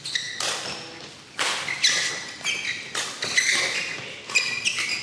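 Badminton doubles rally: sharp cracks of rackets striking the shuttlecock at irregular intervals, mixed with court shoes squeaking and thudding on the court mat as the players move.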